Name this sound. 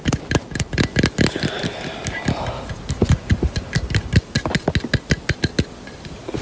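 clicks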